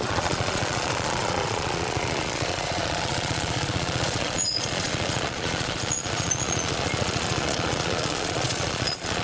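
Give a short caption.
ATV engine running steadily as the quad rides along a rough dirt trail, heard up close from its front rack.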